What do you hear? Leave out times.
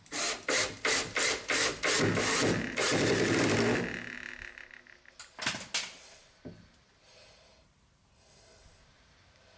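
Screws being driven into a wooden 2x4 backing to anchor a shower valve.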